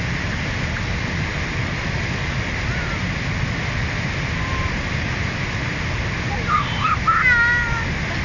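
The Gave, a mountain river in flood, rushing steadily: a dense, even roar of fast turbulent water. About six and a half seconds in, a few short high calls that slide in pitch stand out over it.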